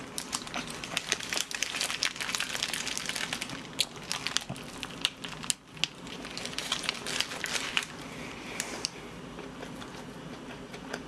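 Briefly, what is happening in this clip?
Close-up eating of a toasted sandwich in a paper wrapper.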